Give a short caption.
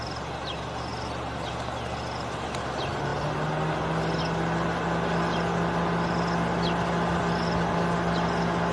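A vehicle engine idling steadily.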